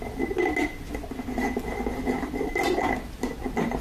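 A glass jar with a metal lid being handled: a few light knocks and clicks, a little under a second in and again near three seconds, over a faint steady high whine.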